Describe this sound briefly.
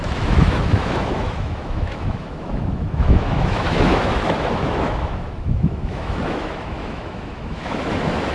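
Small waves breaking and washing up a sand beach.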